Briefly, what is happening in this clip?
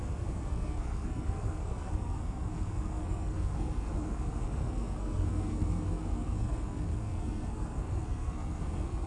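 Strong wind buffeting the microphone over the rush of a rough sea around a ship under way, with a steady low hum underneath.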